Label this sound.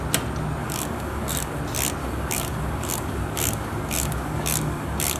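ratchet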